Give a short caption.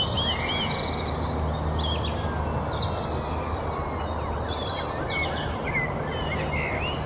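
Many songbirds singing and chirping over steady background noise.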